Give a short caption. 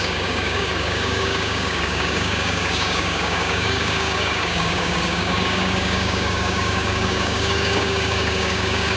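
A vehicle engine idling steadily.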